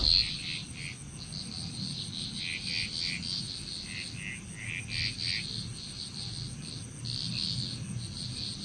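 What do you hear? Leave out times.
Frog chorus: several frogs give repeated pulsed, rattling calls that overlap, some higher and some lower, over a steady high-pitched insect drone.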